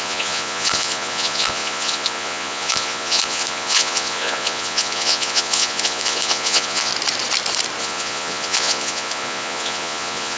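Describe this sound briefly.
Schrade SCHF27 fixed-blade knife shaving feather sticks from a stick of damp wood.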